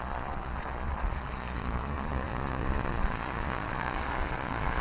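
Four Firefox stunt kites, 3.3 m wingspan, roaring as they fly together: a loud, steady rushing of sails and lines cutting through the wind.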